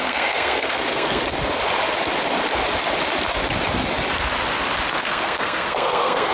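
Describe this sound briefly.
Steady wash of water, with a few small ticks scattered through it.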